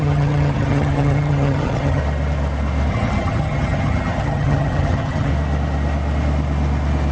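Ford 460 big-block V8 idling steadily, a deep, even rumble with no revving.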